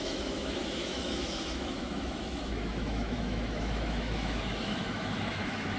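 Steady rain with wind buffeting the microphone, a low rumble that grows stronger in the middle.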